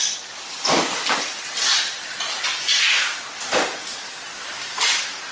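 A string of about eight short rustles and swishes from practitioners moving in keikogi and hakama on tatami mats, two of them with a soft thump, about a second and a half and three and a half seconds in.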